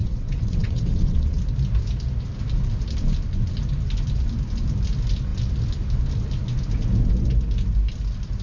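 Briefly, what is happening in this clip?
Heavy rain falling steadily in a thunderstorm.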